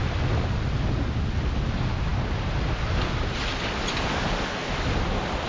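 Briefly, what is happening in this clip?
Wind buffeting the microphone over the steady rush of breaking waves and the wake foaming past the stern of a Vancouver 34C sailing yacht in a rough sea.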